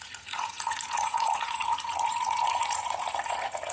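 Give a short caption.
Liquid trickling in a thin steady stream.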